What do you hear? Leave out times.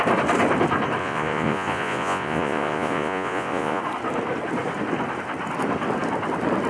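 Steady rushing roar of blizzard wind blowing across the microphone, with a passenger train's rumble fading as it rolls away into the snow.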